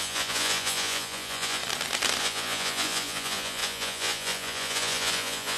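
I Razzi Group single-tube crackling fountain burning, giving a steady hiss as it throws its spray of sparks.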